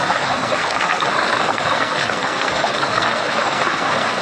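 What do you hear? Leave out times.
Shallow rocky stream running over and between stones, an even, steady rush of water.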